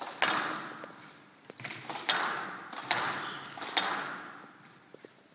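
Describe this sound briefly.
Squash rally.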